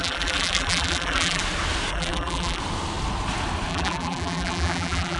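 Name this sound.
rain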